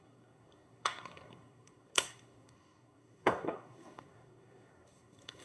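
Kitchen clinks: a metal measuring spoon knocking against a small bowl and glass sauce bottles handled and set down on the counter. Three sharp clinks about a second apart, the first and last ringing briefly, then a few lighter taps near the end.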